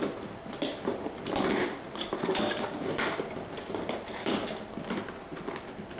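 Cardboard box being opened by hand: irregular scrapes, taps and rustles as the flaps are lifted and folded back.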